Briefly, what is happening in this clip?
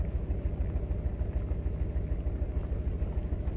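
Trawler's engine running steadily, a loud, fast, even low thudding beat with a hiss above it.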